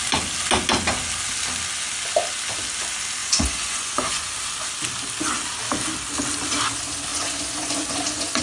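Onion and spice masala, with yogurt just stirred in, sizzling in a nonstick frying pan while a wooden spatula stirs and scrapes it. The spatula knocks against the pan in a few sharp clicks, loudest about half a second to a second in.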